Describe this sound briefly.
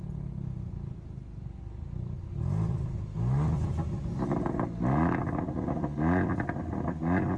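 Kia Soul engine revved through an aftermarket exhaust with a vacuum-operated valve.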